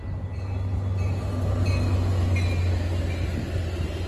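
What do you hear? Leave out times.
Metra MP36PH-3C diesel locomotive passing close by.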